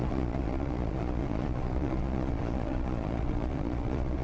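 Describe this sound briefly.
Boeing 737-400 cabin noise in flight: the steady rush of airflow and the hum of its CFM56 engines, heard from a window seat.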